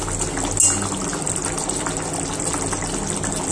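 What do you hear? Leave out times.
Fish curry in yogurt gravy simmering in a pan, a steady low hiss.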